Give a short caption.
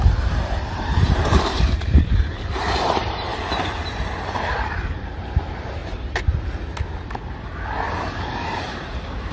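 Skateboard wheels rolling and carving on a concrete skatepark bowl.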